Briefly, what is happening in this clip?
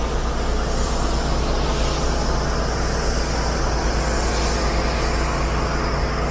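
An engine running steadily at idle, its pitch unchanging throughout.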